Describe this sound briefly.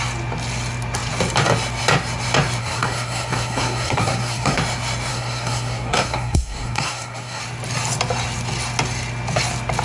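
Wooden spoon stirring pumpkin seeds as they dry-roast in a metal frying pan: the seeds rattle and scrape with many small clicks, and the spoon now and then knocks louder against the pan. A steady low hum runs underneath.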